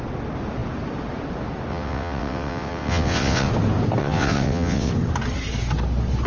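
A vehicle runs, heard from inside the cab, as a steady hiss. From about three seconds in a louder low hum joins it, with scattered clicks and knocks from things being handled.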